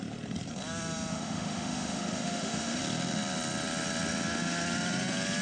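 Radio-controlled model helicopter spooling up about half a second in, then running with a steady high-pitched whine over a lower engine drone, growing steadily louder as it lifts into a low hover.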